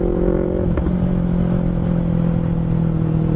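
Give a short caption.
Yamaha MT-25's parallel-twin engine running through an R9 H2 full-system aftermarket exhaust while the bike is ridden at town speed. The exhaust note is steady, sinking and climbing slowly with the throttle, with several brief jumps in pitch.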